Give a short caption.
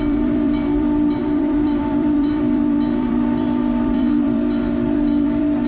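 Norfolk & Western 611's steam whistle blowing.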